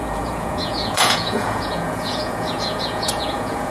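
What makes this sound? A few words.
air pistol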